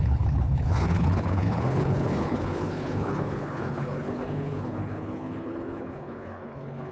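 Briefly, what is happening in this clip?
Two drag-race cars rumbling loudly on the starting line.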